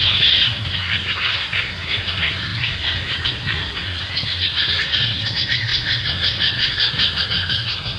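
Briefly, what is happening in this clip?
Birds chirping and twittering throughout, in quick repeated notes.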